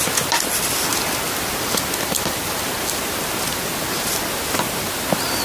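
Light handling sounds of hand-sewing a zori's front thong: thread and cord pulled and rubbed by the fingers, with a few scattered soft clicks, the sharpest just under half a second in.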